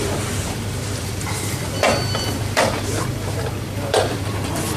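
Wooden chess pieces set down on a board and chess clock buttons pressed in quick rapid play: three sharp knocks, about two, three and four seconds in.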